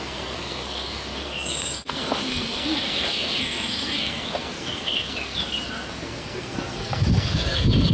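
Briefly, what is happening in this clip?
Birds chirping and singing.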